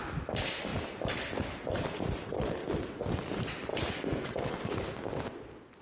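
Quick footsteps of sneakers on a gym floor mat during a push-stance footwork drill, the feet pushing in and out along an agility ladder. The steps come about three a second and stop about five and a half seconds in.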